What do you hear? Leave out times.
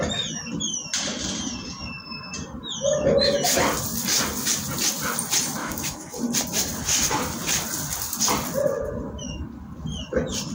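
Two dogs playing.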